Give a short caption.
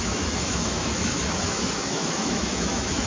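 Taiwan Railways E300-class electric locomotive hauling freight wagons as it departs, a steady low rumble of motors and rolling wheels that grows slightly louder as it approaches.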